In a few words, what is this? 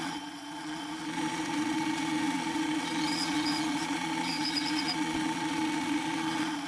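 lathe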